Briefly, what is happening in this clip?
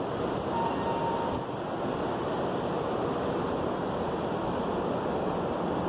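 Steady rushing noise of an underground metro station, heard while riding down an escalator.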